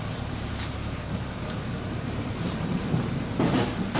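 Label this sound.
motor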